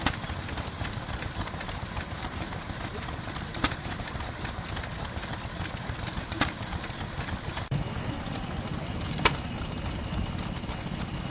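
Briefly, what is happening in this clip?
An old hopper-cooled stationary engine running with a quick, even beat.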